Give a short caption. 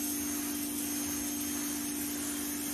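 Pressure washer running steadily: a constant low drone under the hiss of the water jet blasting grime off concrete paving slabs.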